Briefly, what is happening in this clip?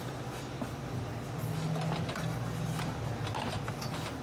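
Pizza dough being handled in a floured dough tray: rubbing and scraping, with scattered sharp clicks and knocks of a scraper and hands against the tray.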